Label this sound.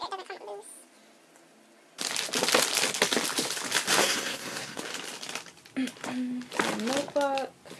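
gift wrap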